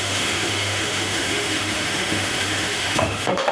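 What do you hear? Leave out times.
Metal-cutting band saw (Huvema 712) running and sawing through a thick round metal bar under flowing coolant: a steady motor hum under the rasp of the blade in the cut.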